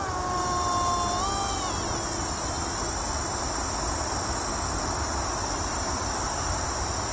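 Distant whine of the Nano Goblin flying wing's 1507 brushless motor and propeller: the pitch rises as it comes in, holds steady, then drops and fades about one and a half seconds in. Steady chirring of crickets runs underneath.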